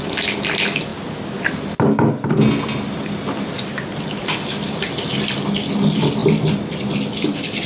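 Water poured from a kettle into a glass bowl of matcha powder, then a brief clatter about one and a half seconds in. After that a bamboo matcha whisk swishes and scrapes faintly in the glass bowl.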